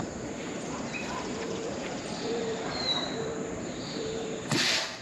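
A single sharp rifle shot about four and a half seconds in, followed at once by a loud shout of "Yeah!". Faint bird chirps before it.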